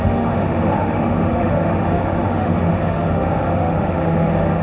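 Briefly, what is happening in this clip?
A 640 tractor's diesel engine running steadily, driving a wheat thresher, with the thresher's steady noise mixed in.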